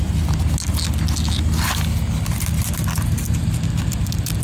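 Hands fastening a strap around a phone and its wiring on an RC car: scattered small clicks, rustles and a few brief scratchy noises, the loudest near the end, over a steady low hum.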